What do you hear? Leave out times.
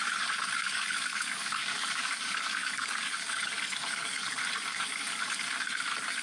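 Hot oil sizzling steadily around whole dorado fish deep-frying in a pan, a dense hiss full of fine crackles.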